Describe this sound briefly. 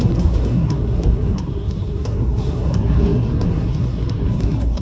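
Steady, heavy rumble of a vehicle driving on a highway in a gale: wind buffeting and road noise, with faint light ticks over it.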